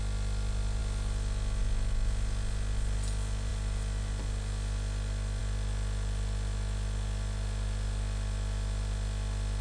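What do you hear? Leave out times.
Steady electrical mains hum, with a few faint ticks.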